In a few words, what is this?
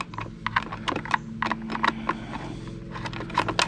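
bolts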